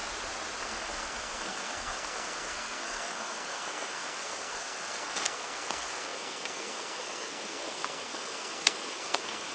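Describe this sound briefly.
Shallow river running over rocks: a steady rushing of water. A few sharp clicks and knocks scattered through it as the rooftop tent's cover is unfastened and handled.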